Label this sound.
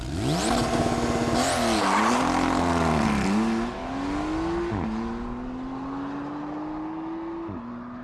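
car exhaust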